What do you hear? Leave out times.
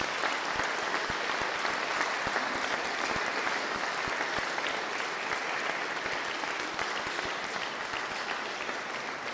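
Concert audience applauding steadily.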